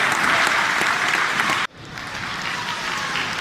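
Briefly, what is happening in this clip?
Audience applauding: dense, steady clapping from a large crowd.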